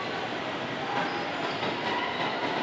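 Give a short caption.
Steady, echoing hubbub of a large indoor sports hall: distant children's voices and play blend into one continuous wash.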